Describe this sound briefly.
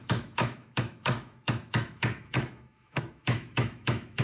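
Hammer driving nails by hand into an OSB (chipboard) beehive box.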